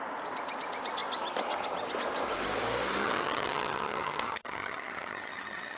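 Outdoor roadside ambience: a bird chirps in a rapid series of short high notes for about two seconds, then a vehicle passes with a low rumble. The sound cuts off suddenly a little under four and a half seconds in and gives way to a quieter, steady background.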